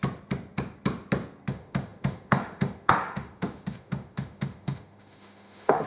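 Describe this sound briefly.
Wooden rolling pin pounding a chicken breast flat through plastic wrap on a chopping board, in place of a meat mallet.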